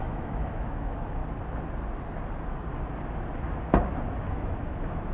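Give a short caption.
Street traffic ambience: a steady low rumble of city traffic.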